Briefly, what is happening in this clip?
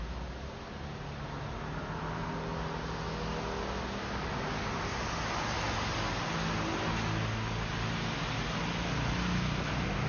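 City street traffic.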